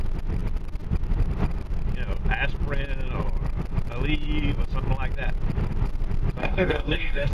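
Steady low rumble of a car's engine and tyres on the road, heard from inside the cabin while driving, with a voice speaking at times over it.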